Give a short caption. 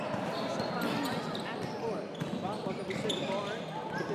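Indoor basketball game in an echoing hall: players' and spectators' voices, with a basketball bouncing on the hardwood floor.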